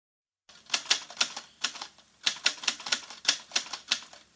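Typewriter key clicks laid under text being typed onto the screen: an irregular run of sharp clacks, about three or four a second, starting just under a second in and stopping near the end.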